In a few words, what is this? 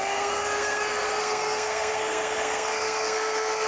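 router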